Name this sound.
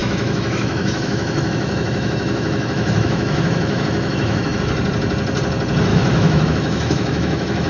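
cell counter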